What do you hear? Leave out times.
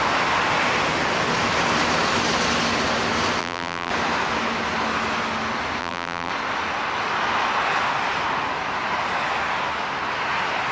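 Steady rumble of electric trains running on a multi-track railway mainline, mixed with road traffic noise.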